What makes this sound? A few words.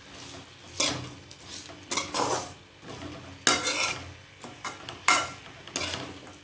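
spatula stirring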